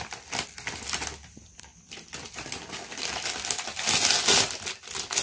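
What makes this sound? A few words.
cellophane wrap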